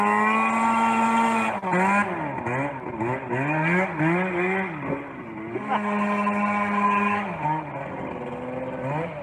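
Yamaha snowmobile engine in a go-kart revving hard during donuts on grass: the pitch shoots up at the start and is held high, then dips and climbs again several times, is held high again for a second or so, and then eases off and grows quieter near the end.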